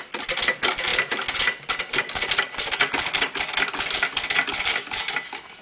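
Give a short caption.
Hydraulic floor jack being pumped with its handle to lift a car.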